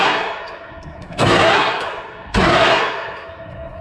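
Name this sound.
rifle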